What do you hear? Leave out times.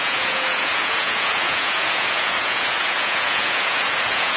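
Waterfall and the stream cascading below it: a steady, even rush of falling water.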